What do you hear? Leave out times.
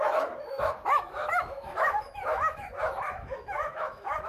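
A pack of shelter dogs barking and yipping together in a dense, overlapping chorus that never lets up.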